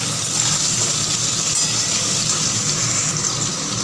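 Pumpkin pieces frying in mustard oil in a kadai, giving a steady sizzle.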